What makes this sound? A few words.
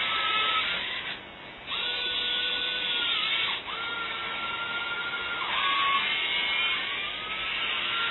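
servo motor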